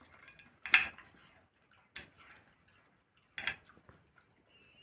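Three sharp clinks of cutlery against a plate, each about a second and a half apart, the first the loudest.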